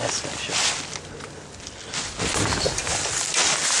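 Footsteps and rustling, with a few sharp clicks about two and a half and three and a half seconds in.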